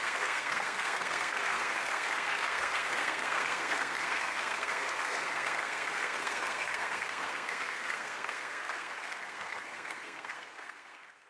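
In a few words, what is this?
applause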